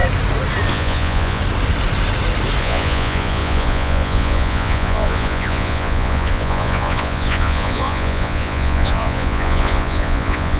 Unnamed Road, Folkestone, Regno Unito - GG Folkestone-Harbour-D 190524-h14-30
Total time about 36 min: recording divided in 4 sections: A, B, C, D. Here is the fourth: D.